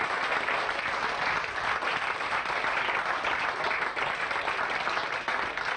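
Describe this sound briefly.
Audience applauding.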